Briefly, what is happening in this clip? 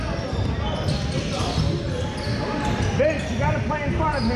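Basketball game sounds in a large gym: a ball bouncing on the hardwood floor amid the voices of players and spectators, all echoing in the hall.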